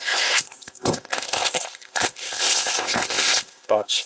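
Gloved hands tearing open the plastic-wrapped cardboard box of a trading-card pack, with irregular tearing and crinkling and a few sharp snaps.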